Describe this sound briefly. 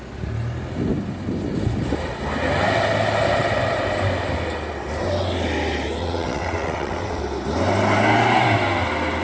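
UAZ Bukhanka 4x4 van's engine pulling through deep meltwater and mud, its revs rising and falling several times as the driver works the throttle.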